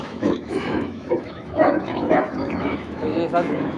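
A pen of about eighty six-month-old pigs making short, irregular grunts and moving about.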